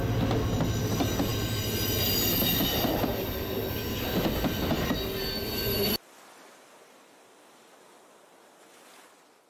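Canadian Pacific freight train, locomotive and covered hopper cars, passing close and loud, with high wheel squeal over the running noise. It cuts off abruptly about five and a half seconds in, leaving a faint hiss that fades away.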